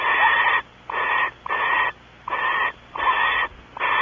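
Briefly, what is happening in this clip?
Barn owl giving a long run of short, rasping hiss calls.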